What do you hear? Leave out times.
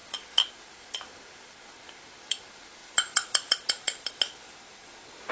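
Metal spoon clinking against a small ceramic ramekin while stirring a dry spice mix: a few scattered clinks.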